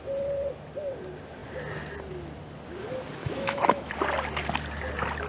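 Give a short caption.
A pigeon cooing repeatedly, short soft notes that dip and rise, over the low steady rumble of fast-flowing river water.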